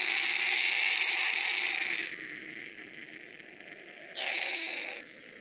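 A man mimicking an aeroplane with his voice: a breathy, hissing engine whine forced through the teeth. It is loud for about two seconds, drops, swells again briefly about four and a half seconds in, then fades, as the aeroplane comes down to land.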